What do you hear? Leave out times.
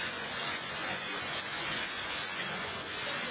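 Heavy rain pouring down on a temple courtyard and streaming off the tiled eaves: a loud, steady, dense hiss.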